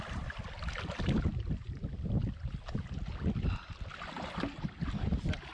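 Wind buffeting the microphone in loud, uneven gusts of low rumble.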